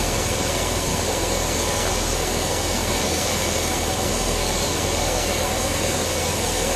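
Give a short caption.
Steady low drone of a ship's engine machinery, a constant hum with a faint even hiss above it.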